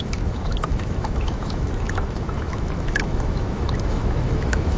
Vyžuonos, Lithuania, on ice and under
little, half frozen dtreamlet covered with tiny ice. the first half of the recording is made with two omni mics and the second half is made with two contact mics on ice and hydrophone in the streamlet